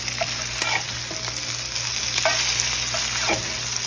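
Salmon cakes frying in butter in a cast-iron skillet: a steady sizzle with scattered crackles.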